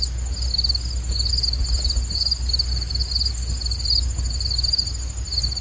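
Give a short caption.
Crickets chirping in quick pulsed trills throughout, with a steady high tone above them and a low rumble underneath.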